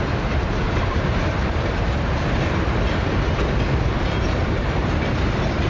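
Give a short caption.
Long freight train of empty grain wagons rolling past steadily, with steel wheels rumbling and clacking on the rails.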